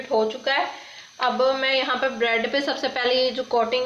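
A woman speaking quietly, with a brief pause about a second in.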